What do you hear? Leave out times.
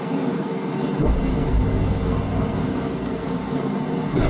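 A fork clinking against a metal steamer pot and a china plate as cooked potatoes are lifted out and set down one at a time: three short knocks, the last two the loudest, over a steady background hum.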